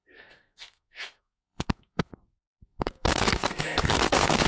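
Handling noise from the camera rig being set down and adjusted: two sharp clicks, then a loud, rapid crackling clatter starting about three seconds in.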